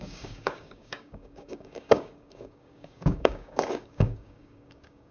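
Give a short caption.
Plastic shrink wrap being torn and crinkled as it is pulled off a cardboard card box.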